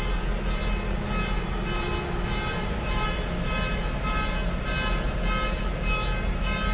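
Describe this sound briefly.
Steady low rumble and droning hum of a car ferry's machinery, heard from inside a car on the enclosed vehicle deck.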